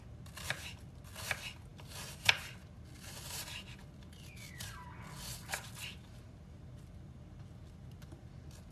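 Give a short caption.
A kitchen knife slicing peeled apple on a bamboo cutting board: sharp knocks as the blade hits the board.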